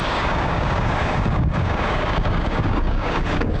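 Wind blowing across the microphone: a loud, uneven low rumble with hiss above it, with a voice coming in right at the end.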